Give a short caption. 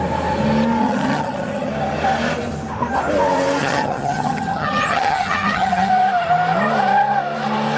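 Nissan S14 drift car's engine held at high revs, its pitch rising and falling through the slide, over the rough hiss of the rear tyres spinning and skidding on the tarmac.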